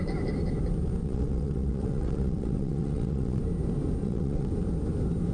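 Steady road noise inside the cabin of a van while driving: a low, even rumble of engine and tyres.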